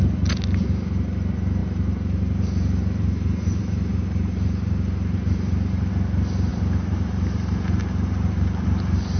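Car engine idling steadily, heard from inside the cabin as a low, even hum, with one sharp click a little under half a second in.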